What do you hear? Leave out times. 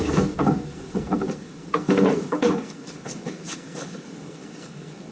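Wooden guillotine blade being hauled up its wooden uprights by a rope, sliding and knocking in the guide grooves over a few pulls.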